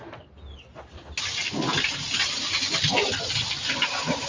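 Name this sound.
hose spray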